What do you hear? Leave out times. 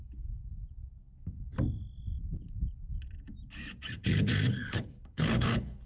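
Cordless drill run in three short bursts, driving a screw into wood trim, after some knocks and handling.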